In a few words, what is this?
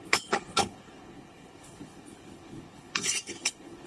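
metal plate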